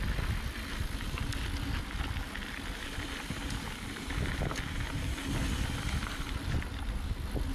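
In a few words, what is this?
wind and bike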